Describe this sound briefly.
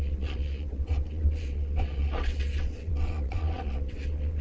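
Pen scratching on paper, faint, in short irregular strokes as printed letters are traced in a paper booklet, over a low steady rumble.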